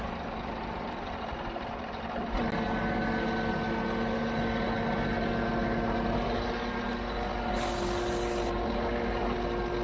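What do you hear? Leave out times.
Scania R440 diesel engine idling.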